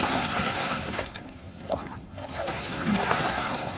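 Milky homemade phenyl poured in a stream from a plastic mug back into a large plastic tub of the same liquid, splashing and trickling into it as it is mixed by pouring. The pour eases off about two seconds in, then picks up again.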